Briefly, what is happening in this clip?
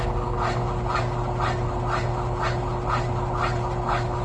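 Electrolux Turbo Economia LTE06 6 kg washing machine running a wash cycle.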